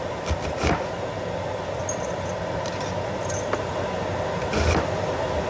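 Chef's knife slicing a red onion on a wooden cutting board: a few irregular sharp knocks as the blade meets the board, over a steady kitchen hum.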